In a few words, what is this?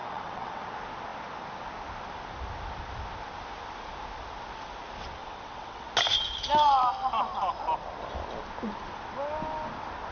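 disc golf basket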